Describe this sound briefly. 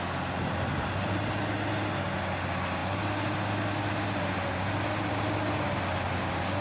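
Komatsu PC228USLC excavator's diesel engine running steadily, with a hydraulic whine rising and falling as the tilt bucket grades a ditch.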